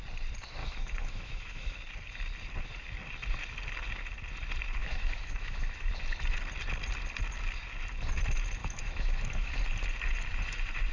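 Mountain bike rolling over a rocky dirt trail: knobby tyres crunching over loose stones and the bike rattling with a steady stream of small knocks. A heavy, uneven rumble of wind and jolts runs under it on the bike-mounted camera's microphone.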